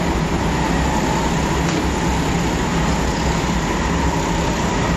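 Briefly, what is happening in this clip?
Several go-karts racing in a large indoor hall, their engines making a steady, loud mechanical drone, with single karts faintly rising and falling as they pass.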